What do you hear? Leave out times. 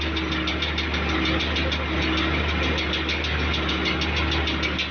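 Tractor diesel engine running steadily under load, heard from inside the cab, while towing a Tümosan S690 square baler that is baling hay.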